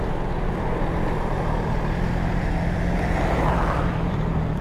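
Superbike running at road speed, with wind rushing loudly over the microphone. A dull swell rises and falls about three to four seconds in.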